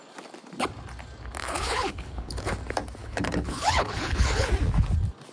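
Zipper on a Yakima roof-rack awning's fabric cover being pulled open along its length in several pulls, with the cover rustling and being handled.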